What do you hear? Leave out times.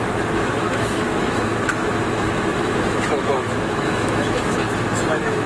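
Steady cabin noise of a Boeing 747-400 airliner taxiing after landing, a constant low hum of the engines and cabin air, with passengers talking in the background.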